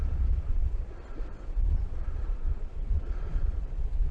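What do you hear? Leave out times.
Wind buffeting the microphone: an uneven low rumble that swells and drops irregularly, with faint outdoor noise above it.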